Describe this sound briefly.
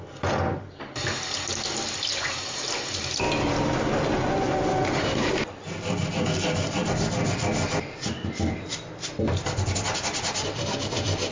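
Water running into a stainless steel sink while the steel blade of an antique round leather knife is scrubbed by hand with a white cleaning powder.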